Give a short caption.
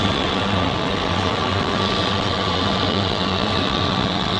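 Radio-controlled model truck running.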